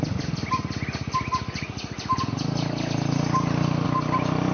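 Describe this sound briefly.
Tropical forest ambience: a steady high insect buzz under repeated short bird calls, including mellow whistled notes in twos and threes and quick chirps from background forest birds such as the collared owlet.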